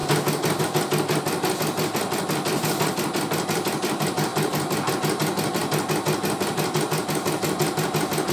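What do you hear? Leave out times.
CNY E900 computerized embroidery machine stitching a design, the needle running at a rapid, even stitch rhythm that holds steady throughout.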